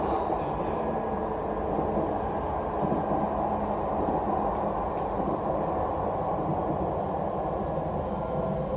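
Interior noise of a Jakarta MRT train car running along the line: a steady rumble from the wheels and running gear, with a faint hum.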